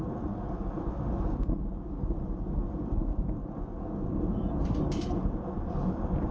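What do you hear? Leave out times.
Wind buffeting an action camera's microphone on a fixed-gear bike ridden at race speed, a steady low rumble.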